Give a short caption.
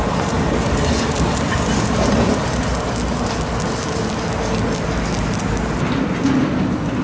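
Historic KSW tram railcar running slowly over depot trackwork.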